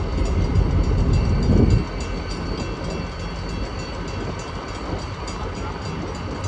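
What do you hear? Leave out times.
Diesel-electric road-switcher locomotives idling with a steady low rumble and a few scattered knocks.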